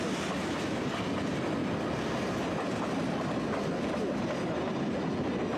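A CN mixed-freight manifest train's cars rolling past close by, a steady, loud rumble and rattle of wheels on the rails.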